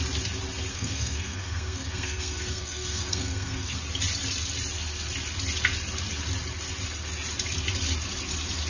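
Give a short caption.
Kitchen tap running into a stainless-steel sink, water pouring over soaked raisins and prunes as they are rinsed by hand in a plastic sieve.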